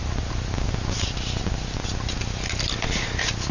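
Small scissors cutting open a sample packet: light rustling of the packet, then a few quick sharp snips near the end.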